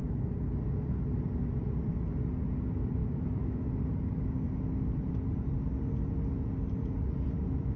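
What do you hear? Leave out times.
Cabin noise of a Boeing 737 MAX 8 heard beside its CFM LEAP-1B engine on approach to landing: a steady, loud low rumble of engine and airflow.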